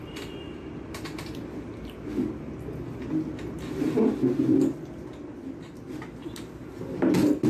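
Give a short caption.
Eating sounds from a person eating rice and fish curry by hand off a steel plate: wet chewing and fingers mixing rice in the curry.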